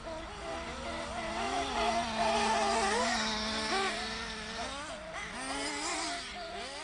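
Several RC off-road buggies racing on a dirt track, their small engines revving up and down and overlapping, loudest about two and a half seconds in.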